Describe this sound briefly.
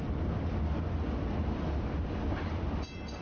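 Toronto PCC streetcar running along its track.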